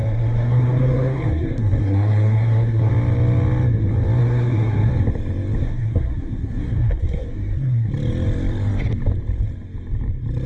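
Apollo RFZ Open 125cc four-stroke carbureted pit bike engine being ridden, its note rising and falling with the throttle. In the second half the note gets choppier, with a few sharp knocks from rough ground.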